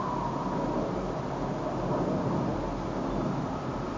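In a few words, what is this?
siren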